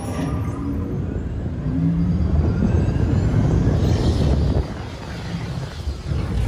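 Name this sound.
ride vehicle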